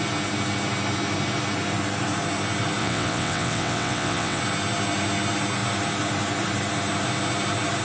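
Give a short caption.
Front-loading washing machine spinning its empty steel drum fast: a steady motor and drum whir with a few constant hums. The machine is working normally after the repair of a drum that would not turn.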